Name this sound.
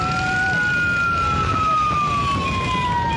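siren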